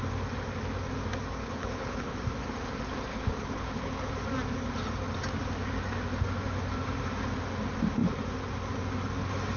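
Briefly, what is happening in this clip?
A swarm of honeybees buzzing in a steady, continuous drone.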